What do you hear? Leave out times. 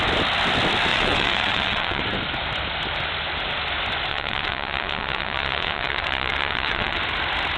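The twin pusher engines of a Lockwood AirCam amphibian running steadily as it taxis on its float wheels.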